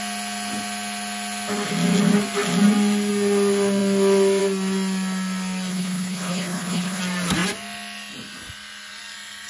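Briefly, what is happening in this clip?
Small handheld rotary tool with a thin, sharp drill bit running with a steady motor hum while drilling holes through a hard plastic turntable dust cover under light pressure. It is louder during two stretches of drilling.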